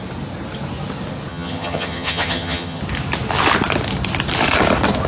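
The foil wrapper of an NBA Hoops trading-card pack being torn open and crinkled by hand: a run of crackly tearing and crinkling starting about one and a half seconds in, loudest near the end.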